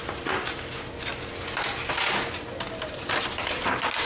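Sheet of paper rustling and crinkling as it is handled and lifted, with a few light clicks and taps in between.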